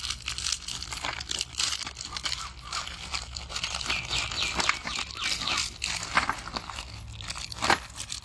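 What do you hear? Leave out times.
Crinkling and tearing of plastic cookie wrappers as packets of Cadbury Chocobakes chocolate chip cookies are ripped open and the cookies tipped out.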